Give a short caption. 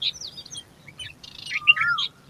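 White-eared bulbul nestlings begging with dense, short, high chirps.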